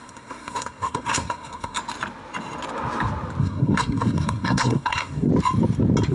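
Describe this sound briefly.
Irregular metallic clicks and rattles of the spare-wheel carrier cable's end fitting being worked through the centre hole of a steel wheel.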